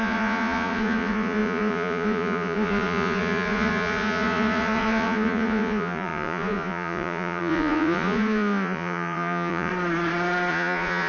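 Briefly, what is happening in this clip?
Water-cooled 50cc two-stroke racing motorcycle engine heard onboard at high revs, a steady high-pitched whine.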